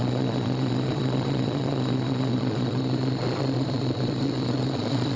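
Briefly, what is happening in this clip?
Hexacopter drone's six electric motors and propellers buzzing steadily in flight, heard from the onboard camera.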